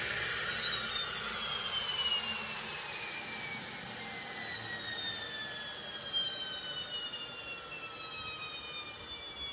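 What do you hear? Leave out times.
Turbomeca Turmo III C6 turboshaft engine running with a steady high whine.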